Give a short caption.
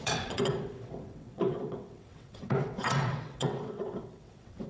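Hand wrench working a hydraulic fitting on a snow plow's lift cylinder: a run of sharp, ringing metal clinks and scrapes as the fitting is turned and tightened.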